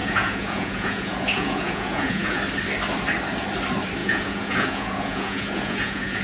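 Aquarium water running and bubbling steadily, with small irregular splashy ticks and a steady low hum underneath.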